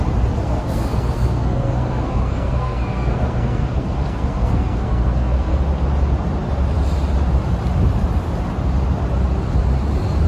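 City street traffic: vehicles running past as a steady low rumble of engines and tyres.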